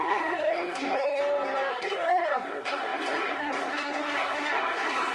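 Church bells ringing without pause, several tones sounding together, with people's voices over them in the first few seconds.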